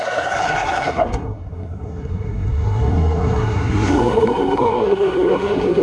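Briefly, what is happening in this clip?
Brushless motors and propellers of a six-inch FPV quad, heard from its onboard GoPro, whining with a pitch that rises and falls constantly with the throttle. The sound drops away in several short dips where the throttle is chopped for dives.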